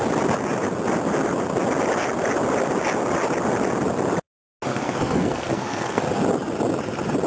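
Gusty storm wind buffeting the microphone of a moving motorbike, mixed with traffic and engine noise, as a steady loud rush. The sound cuts out for a fraction of a second about four and a half seconds in.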